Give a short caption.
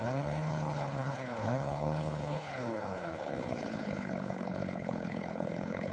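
Stihl MS 382 two-stroke chainsaw ripping lengthwise along a log.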